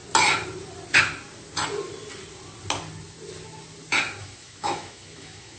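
Steel spoon knocking and scraping against a non-stick kadai while tossing noodles and fried rice, with about eight clacks at an uneven pace.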